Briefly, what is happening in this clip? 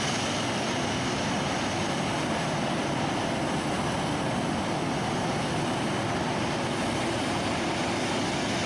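Twin jet engines of a Boeing 737 airliner running steadily at taxi power.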